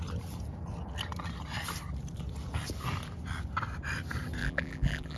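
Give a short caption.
French bulldog puppies and an adult French bulldog playing close up: snuffling, licking and mouthing sounds with many small clicks and scuffs, over a steady low hum.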